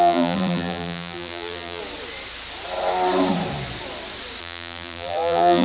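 Tiger calling: three drawn-out calls about two and a half seconds apart, each falling in pitch. It is calling for a companion tiger that is out of sight.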